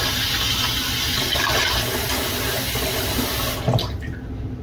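Water running from a bathroom sink tap while a face is splashed with water, with a few brief splashes. The tap shuts off suddenly about four seconds in.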